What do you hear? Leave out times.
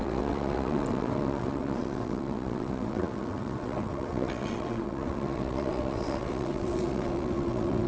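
Car driving along a paved road, heard from inside the cabin: steady engine and tyre noise, with a faint tone that slowly rises and falls as the speed changes.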